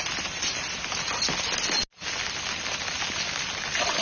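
Heavy metal chain worn over the body clinking and jangling in irregular clicks as he moves; the sound cuts out completely for a moment about one and a half seconds in.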